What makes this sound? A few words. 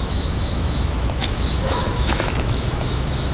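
insect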